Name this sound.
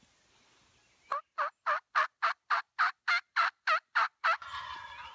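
turkey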